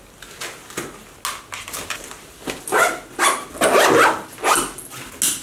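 Zipper on a fabric backpack being pulled back and forth in a run of short, quick zipping strokes, loudest in the second half.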